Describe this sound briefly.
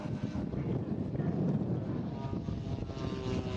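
Propeller engines of large-scale radio-controlled model fighter planes flying past, a continuous engine drone.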